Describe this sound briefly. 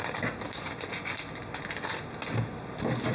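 Foil hockey-card pack wrapper crinkling as it is torn open, and the cards rustling and clicking as they are handled, in irregular bursts.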